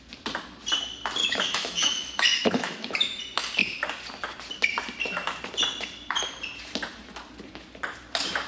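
Table tennis rally: the ball clicking off the bats and bouncing on the table in quick alternation, about two to three hits a second, from about half a second in until it stops near the end.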